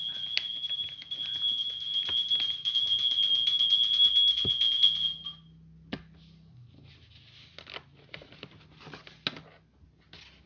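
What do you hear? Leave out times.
Sheet of paper being folded and creased by hand, with crisp crackles and taps. Under it runs a steady high-pitched tone that grows gradually louder and is the loudest sound.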